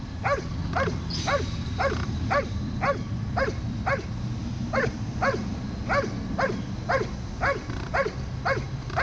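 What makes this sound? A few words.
dog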